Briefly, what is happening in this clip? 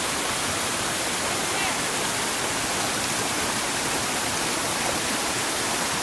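Steady rush of whitewater: a mountain river pouring over and between boulders in rapids, an even roar of water.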